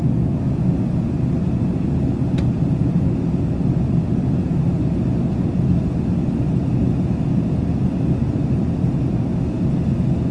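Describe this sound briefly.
Steady cabin roar inside an Airbus A380-861 in flight: engine noise from its Engine Alliance GP7200 turbofans mixed with airflow over the fuselage, a deep, even rumble that does not change.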